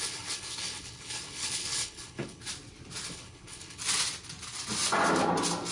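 Handling noise of a foil-covered baking pan being slid onto a wire oven rack: scattered rustling and light knocks, loudest where the pan meets the rack about five seconds in.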